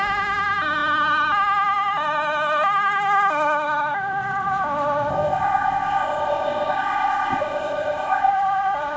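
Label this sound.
siren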